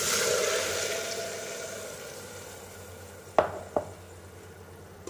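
Watery green coriander-chilli chutney hitting hot oil in a pressure cooker: a sudden loud sizzle that slowly dies down over a few seconds as the wet paste meets the oil. Two sharp taps, about a third of a second apart, follow past the middle, a utensil or jar knocking on the pot.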